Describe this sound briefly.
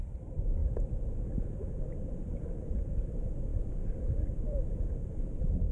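Waterfalls pouring, a steady loud rushing heard with the camera at the water's surface.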